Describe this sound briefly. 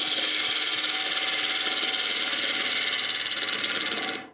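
Carbide roughing tool with a square-edged insert scraping the outside of a spinning wooden bowl blank on a wood lathe: a steady, dense scraping hiss as shavings come off.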